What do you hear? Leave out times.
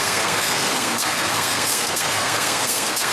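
Automatic wire spacer resistance-welding machine running, with rapid, evenly spaced clacking from the wire feed and spot-welding heads.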